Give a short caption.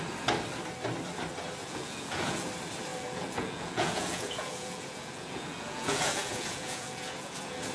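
JCB 3DX backhoe loader's diesel engine running under load, with repeated sharp knocks and clanks at irregular intervals as its backhoe bucket strikes and breaks the brick walls.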